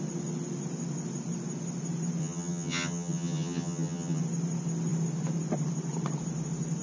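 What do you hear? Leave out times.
Insects buzzing steadily in a continuous high-pitched chorus over a low, even hum, with a few light clicks.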